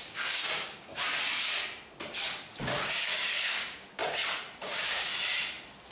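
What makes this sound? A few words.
plastering trowel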